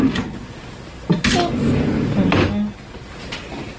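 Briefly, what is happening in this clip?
Kitchen handling sounds: a few scattered knocks.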